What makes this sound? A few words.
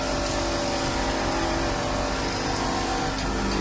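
wire brush wheel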